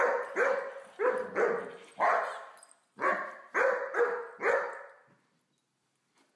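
Great Dane puppy barking at a toy dog: about nine loud barks in two quick runs, stopping about four and a half seconds in.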